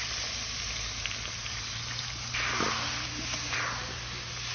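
Water poured into a hot kadai of fried, spiced goat ribs, hissing and sizzling steadily as it hits the pan, with a few faint ticks of the ladle near the middle.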